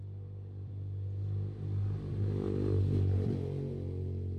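An engine running steadily, growing louder to a peak about three seconds in, then easing back.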